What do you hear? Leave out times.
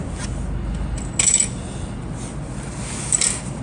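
Plastic parts on sprues from a Fujimi 1/48 Mirage III C model kit clicking and clattering as they are handled and set down on a cutting mat. There are several sharp clicks.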